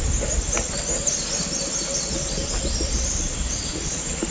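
Insects calling in garden vegetation: a steady high buzz with short chirping phrases repeating above it, over a low rumble.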